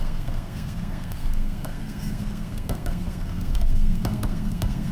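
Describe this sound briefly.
Stylus writing on a tablet screen.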